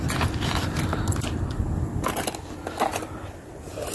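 Costume jewelry (beads, bangles and metal chains) clicking and rattling softly as a hand rummages through a tray of it, in scattered small clicks.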